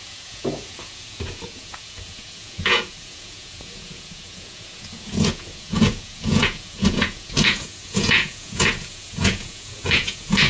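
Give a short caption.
Kitchen knife chopping shredded cabbage on a cutting board: a few scattered knocks.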